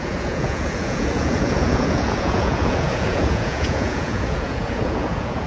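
Steady rushing outdoor city ambience with no single sound standing out.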